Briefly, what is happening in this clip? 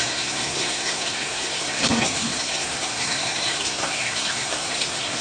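Top-loading washing machine filling with water: a steady rush of running water, with a few scattered clicks and knocks.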